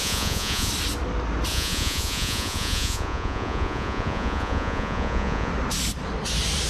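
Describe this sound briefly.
Automotive paint spray gun hissing in long passes, cut off and restarted several times.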